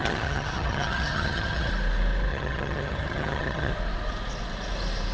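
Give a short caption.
Onboard sound of a go-kart's engine at racing speed, its pitch rising and falling again and again as it accelerates and slows through the corners, over a steady low rumble.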